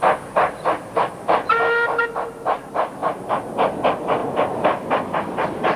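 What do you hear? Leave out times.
Queensland Rail C17-class 4-8-0 steam locomotive working hard with a train, its exhaust chuffing in sharp regular beats that quicken as it gathers speed.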